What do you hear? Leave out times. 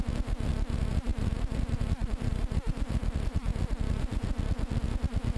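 Powered paraglider trike's engine and propeller buzzing steadily in flight, under a heavy, choppy low rumble of wind on the microphone.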